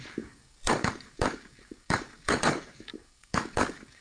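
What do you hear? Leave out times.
Rifle shots from many shooters firing along a highpower match firing line. There are dozens of sharp cracks at uneven intervals.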